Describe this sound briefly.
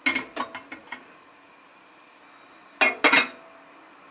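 Cookware clattering in two short bursts of knocks as a pot is handled on a gas range.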